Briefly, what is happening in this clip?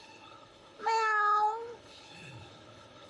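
A kitten meowing.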